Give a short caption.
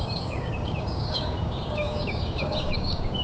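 Many small birds chirping and singing rapid trills together in a continuous chorus, over a steady low background rumble.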